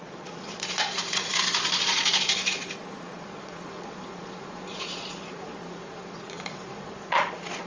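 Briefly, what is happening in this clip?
Person chewing mouthfuls of raw onion: scattered short crunches and wet clicks.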